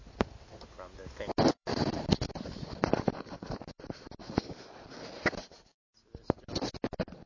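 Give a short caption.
Hard plastic parts of a ride-on toy being handled and worked loose by hand, making irregular scraping, clicking and knocking with a few sharper knocks.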